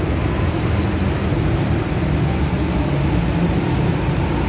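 Steady low rumble of highway traffic.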